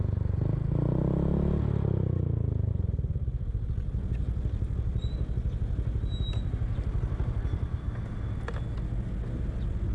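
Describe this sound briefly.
Small motor scooter engine running at low speed.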